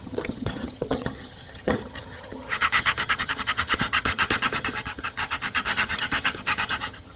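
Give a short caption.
Small hand file rasping on a laser-cut wooden ring, enlarging a notch that was cut too tight.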